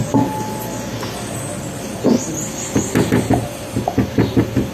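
Light, irregular taps and knocks of kitchen utensils on a stand mixer's bowl: a couple near the start, then clusters of quick taps from about two seconds in. The mixer is not running.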